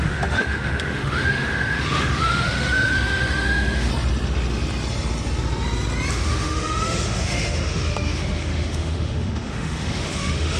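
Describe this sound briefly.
Brushless electric motor of an Eachine EAT02 1/8-scale 4WD RC monster truck whining as it is throttled up and eased off.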